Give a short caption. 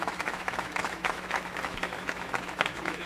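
Audience applauding, fairly faint.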